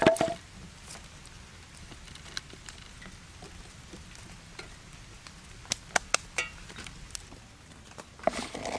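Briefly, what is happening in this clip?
Knife chopping on a wooden board.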